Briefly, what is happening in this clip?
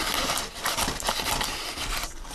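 Packaging being handled in a cardboard box.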